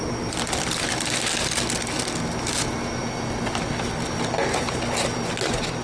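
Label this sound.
plastic bag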